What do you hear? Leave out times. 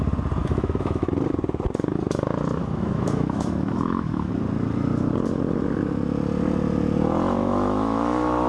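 Honda CRF250F's single-cylinder four-stroke engine ridden off-road, its revs rising and falling continually as the throttle is worked over rough ground.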